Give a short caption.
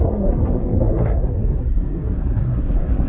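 Wind buffeting a pole-mounted action camera's microphone in paraglider flight: a loud, steady, low rumbling rush.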